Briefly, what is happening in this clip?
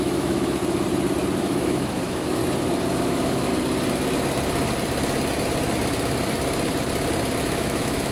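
Richpeace mixed chenille embroidery machine running and stitching.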